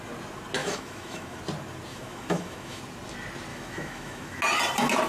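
A steel spoon stirring rice flour in a nonstick pan, mixing in hot water for idiyappam dough, with scattered scrapes and light knocks against the pan about a second apart. About four and a half seconds in comes a quick run of ringing metal clinks, the loudest sound here.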